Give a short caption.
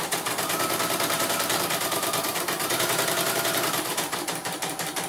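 CNY portable computerized embroidery machine stitching a design: a fast, steady needle rattle that starts at once, with the embroidery unit's motor whine stepping up and down in pitch as the hoop moves.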